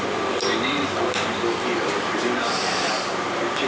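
Small sharp clicks and a brief scratchy scrape from hand work with a small blade on the plastic styrene flange of a mold plug: two clicks under a second apart, the second louder, then a short scrape.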